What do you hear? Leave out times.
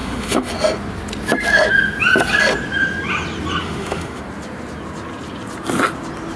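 Kitchen knife chopping fresh dill on a hard countertop.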